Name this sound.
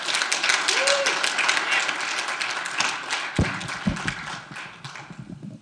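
applause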